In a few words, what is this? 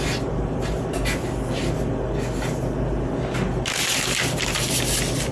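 rustling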